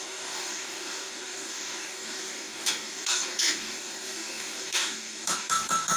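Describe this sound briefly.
Raw chicken gizzards and liver sizzling in hot oil in an aluminium pot, stirred with a steel spoon that scrapes and clicks against the pot.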